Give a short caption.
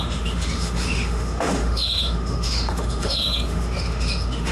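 Canaries chirping.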